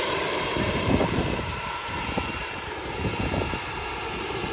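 Turbine-powered model helicopter, a Vario Hughes 500 with a JetCat PHT 3 turbine, flying: the turbine's steady high whine over the rush of the main rotor.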